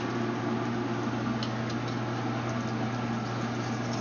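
Steady low mechanical hum of a food truck's kitchen equipment, with a few faint light clicks about one and a half seconds in.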